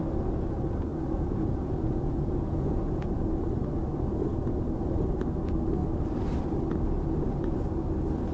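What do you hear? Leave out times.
Domestic cat purring steadily and close up as its head is stroked: a continuous low rumble with a crackly, popping texture.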